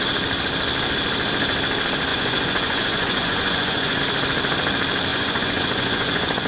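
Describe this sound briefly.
Onboard sound of the rotorcraft carrying the camera: its motors and rotors run steadily in flight, a loud, constant whine with a few high held tones over a low hum.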